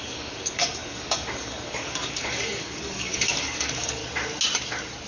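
Kitchen clatter: about five separate sharp clinks and taps of utensils and food pieces against an open aluminium pressure cooker, over a faint steady low hum.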